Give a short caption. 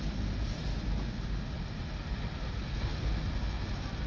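Freight train of ballast wagons, a mix of four-wheel and bogie wagons, rolling steadily past: a continuous rumble of steel wheels on the rails.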